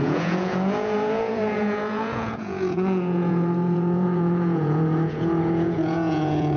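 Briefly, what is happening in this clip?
BMW 2002 rally car's four-cylinder engine revving hard, its pitch rising and falling again and again through acceleration, lift-off and gear changes.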